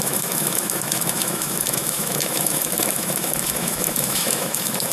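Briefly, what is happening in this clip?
Wood fire in a fireplace crackling, with scattered sharp pops over a steady low rush of flame.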